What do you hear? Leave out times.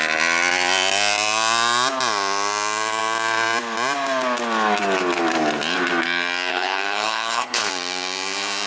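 Beta RR 50 supermoto's 50cc two-stroke engine running with no exhaust fitted, so it sounds straight off the exhaust port. It is revved and ridden with the pitch climbing and dropping over and over.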